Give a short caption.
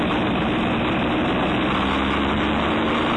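Motorcycle engine running on the move, its note rising and falling repeatedly with the throttle, under heavy, steady wind rush on the microphone.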